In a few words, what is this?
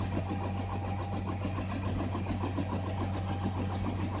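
helicopter engine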